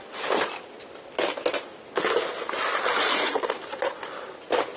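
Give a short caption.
Plastic and cardboard packing material being handled, rustling and crinkling in irregular bursts with a few sharp clicks.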